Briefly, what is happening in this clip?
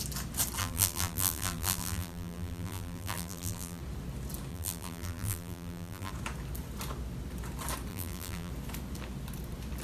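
Plastic wrapping on a Blu-ray package being torn and crumpled by hand.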